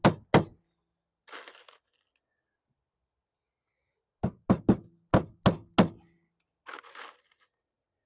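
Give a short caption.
Claw hammer driving nails through a lead sheet into a plywood cheek.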